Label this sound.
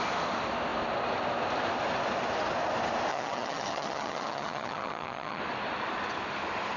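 jet engine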